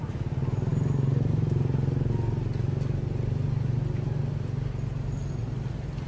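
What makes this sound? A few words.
engine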